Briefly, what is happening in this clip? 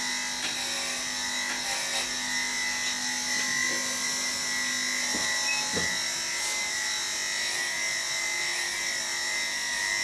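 Electric dog grooming clippers running steadily while clipping a bichon frise's coat, a constant motor hum with a high whine.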